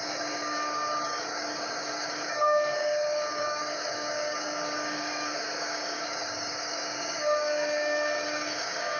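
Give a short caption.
CNC router spindle carving a wooden board: a steady whine over a hissing cutting noise.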